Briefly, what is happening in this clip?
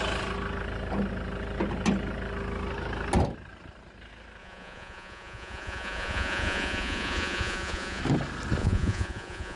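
The 2008 Hyundai Grand Starex van's engine idling steadily, heard through the open engine compartment. A few sharp thuds and clunks come through.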